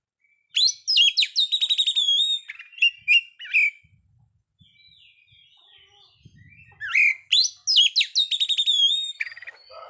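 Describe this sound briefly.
Oriental magpie-robin singing in loud bursts of rapid, high whistles and trills, with short pauses between the phrases.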